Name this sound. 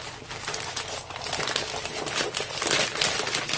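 packaging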